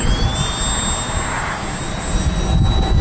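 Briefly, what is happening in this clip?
Parkzone S.E.5a RC model biplane's electric motor and propeller whining as it flies, the pitch rising and falling as it turns and passes, with wind buffeting the microphone in gusts.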